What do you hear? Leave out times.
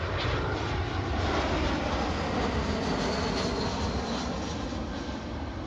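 Wizz Air Airbus A320 jet engines on landing approach, passing low overhead.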